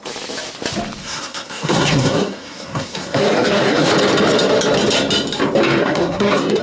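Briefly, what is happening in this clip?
Sheet-steel tent stove and its chimney pipe sections being handled: a few metal clanks.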